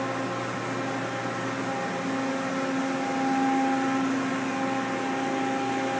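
Steady electrical and mechanical hum with several fixed tones from a powered-up Mazak Quick Turn 20 CNC lathe standing at idle, its cooling fans running and its spindle not turning.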